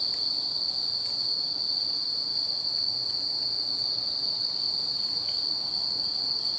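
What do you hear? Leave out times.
A chorus of autumn insects trilling without pause on one steady high pitch.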